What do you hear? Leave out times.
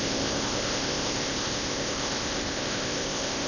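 High-pressure water spraying from a pressure washer's water broom onto a concrete slab, a loud steady hiss without a break. The pressure washer hums steadily underneath.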